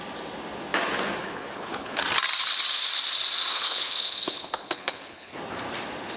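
Caramel-coated roasted almonds poured from a plastic container into a large stainless steel bowl: a dense rattling shower of nuts on metal for about three seconds, ending in a few separate clicks. A steady room hum runs underneath.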